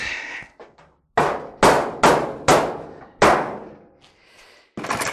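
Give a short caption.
Knocks and clangs of the dryer's sheet-metal cabinet parts being shifted and handled while a misaligned panel is worked into line.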